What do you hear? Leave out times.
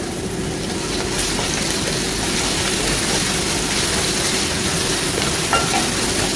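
Sliced onions frying and sizzling in hot oil in an aluminium pot, stirred with a ladle.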